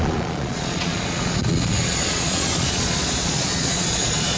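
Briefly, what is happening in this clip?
Molten zinc bath of a hot-dip galvanizing kettle hissing as flux-coated steel pipes in it give off fume.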